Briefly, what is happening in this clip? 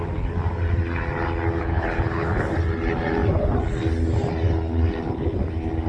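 Small propeller plane's engine running: a steady drone with several held tones over a deep hum.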